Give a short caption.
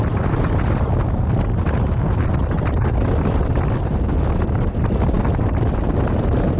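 Wind rushing over the microphone of a motorcycle riding at about 25 mph: a steady, deep rush, with the bike running underneath it.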